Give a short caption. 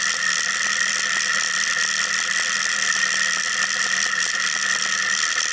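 Motorcycle engine idling steadily with a mechanical rattle.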